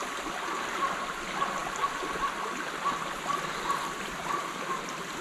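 Tree-barking bird dog barking fast and steadily, faint and far off, about two to three short barks a second, the bark of a dog holding a game bird treed.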